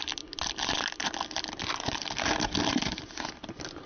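Foil wrapper of a Panini Flux trading-card pack crinkling and tearing as it is opened by hand, in irregular crackly bursts that stop about three and a half seconds in.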